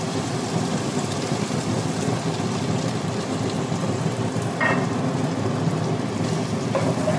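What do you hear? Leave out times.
Diced potatoes sizzling steadily in a frying pan.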